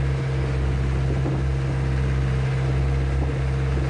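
Outrigger bangka's engine running steadily under way, a loud, even low drone, with water splashing at the outrigger.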